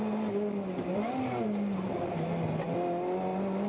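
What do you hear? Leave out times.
Supercharged 2ZZ-GE 1.8-litre four-cylinder of a 2007 Lotus Exige S with a Lotus Sport stage 3 muffler, heard from inside the cabin under hard driving: the engine note falls off under braking, climbs with the revs and steps with each gear change.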